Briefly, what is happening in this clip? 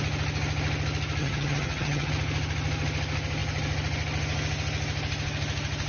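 Large band sawmill running steadily with a constant low hum, its vertical band blade ripping lengthwise through a wooden slab.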